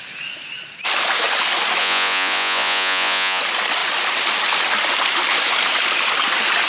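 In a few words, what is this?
stream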